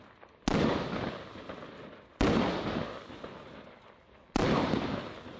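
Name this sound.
firework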